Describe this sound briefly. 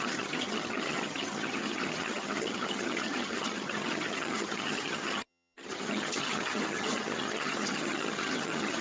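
Steady rain falling, an even hiss of many drops with scattered sharper drop ticks.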